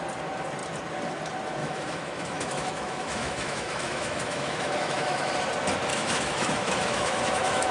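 Electric model train running on its track: a steady motor whirr with rapid fine clicking of wheels over the rails, slowly growing louder.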